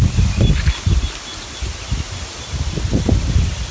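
Wind buffeting an outdoor microphone: an uneven low rumble, strongest in the first second and fainter after that.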